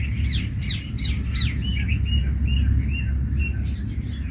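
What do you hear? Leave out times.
Small birds chirping and calling on and off.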